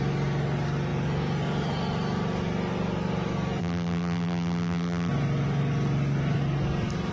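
Steady low mechanical hum at a constant pitch, like a motor or engine running, easing slightly near the end.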